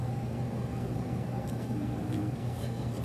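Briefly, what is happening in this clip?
Steady low motor hum, level and unchanging, with a few faint clicks of eating and a spoon now and then.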